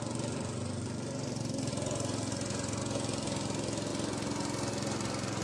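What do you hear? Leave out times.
Small outboard boat motor running steadily.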